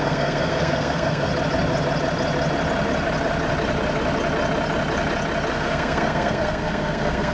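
Heavy boat-moving truck's engine idling steadily.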